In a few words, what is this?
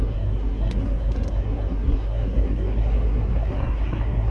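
truck engine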